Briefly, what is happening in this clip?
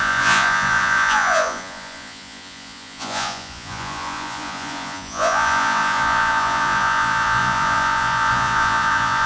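Kondia B-1050 vertical machining center running with a steady electric whine.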